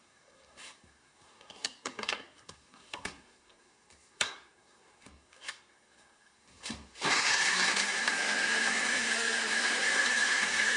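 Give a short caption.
Countertop electric blender grinding mint leaves, garlic, ginger and pomegranate seeds with very little water into a thick chutney paste. A few light clicks and knocks come first as the jar and lid are handled.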